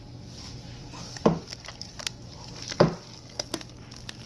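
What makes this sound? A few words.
slime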